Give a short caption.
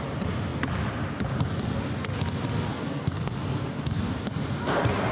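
A basketball bouncing on a hardwood gym floor: a string of irregular sharp thuds over a steady low rumble.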